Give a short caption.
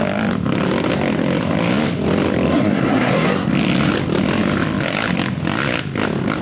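Race ATV engines revving hard as quads climb a muddy, rutted trail one after another, the engine note rising and falling as riders work the throttle.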